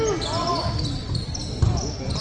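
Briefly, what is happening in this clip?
Basketball bouncing on a hardwood gym floor during play, with shouting voices of players and spectators echoing in the hall.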